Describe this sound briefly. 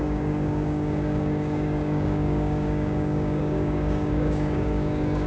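Steady electrical hum made of several fixed tones.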